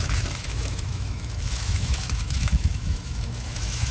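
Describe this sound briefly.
Thick wet powder paste crackling and squelching as a paste-soaked sponge is squeezed and worked by hand, with scattered sharp crackles over a steady low outdoor rumble.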